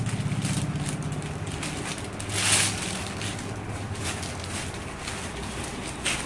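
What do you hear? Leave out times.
Plastic wrapping and a dola crepe silk saree rustling and crinkling as the saree is pulled out and unfolded, with a few sharper crackles.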